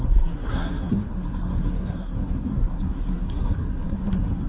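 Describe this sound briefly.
Lifted 2019 Honda Passport crawling over a rocky dirt trail in first gear, heard from inside the cab: a steady low rumble of engine and tyres, with a few knocks as rocks pass under the wheels.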